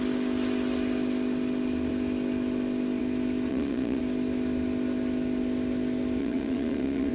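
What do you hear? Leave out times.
Automatic coffee-bean weighing and filling machine dosing roasted beans: a steady motor hum with a hiss of pouring beans.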